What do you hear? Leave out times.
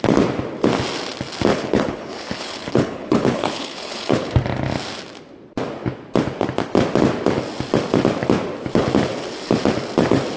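Fireworks going off in rapid, irregular volleys of sharp bangs and crackles.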